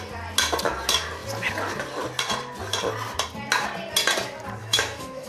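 A metal spoon stirring food in a metal cooking pot, clanking sharply against the pot every second or so.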